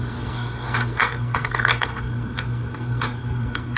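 Plastic LEGO bricks clicking and clattering as pieces are handled and pressed together: a run of sharp, irregular clicks, the loudest about a second in.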